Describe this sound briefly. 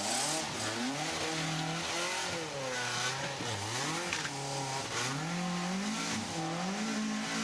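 Mk1 Ford Escort's engine revving hard under load on a muddy woodland climb, the revs rising and falling again and again.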